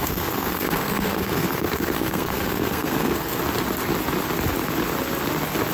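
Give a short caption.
Steady rain falling on surfaces, a dense, even hiss of many drops.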